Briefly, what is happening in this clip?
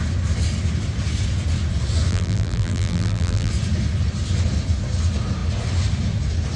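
Covered hopper cars of a freight train rolling past on street track.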